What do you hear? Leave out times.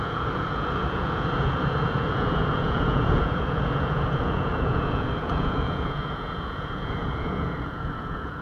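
Small motorcycle engine running while riding, mixed with wind and road noise.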